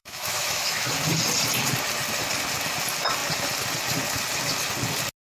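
Fish intestines sizzling in onion-tomato masala in a kadai, a steady frying hiss that starts just under half a second in and cuts off near the end. About two and a half seconds in comes a single sharp metal clink, a spatula against the pan.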